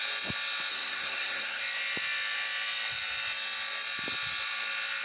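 A loud, steady whirring buzz.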